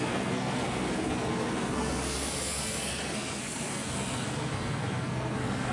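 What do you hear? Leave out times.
Heavy trucks and a bus passing one after another on a hill road: diesel engines running steadily, with tyre and traffic noise.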